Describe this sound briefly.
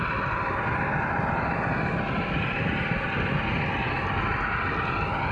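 Steady running noise of a model subway train heard from a camera riding on it: motor hum and wheels on the rails, continuing without a break.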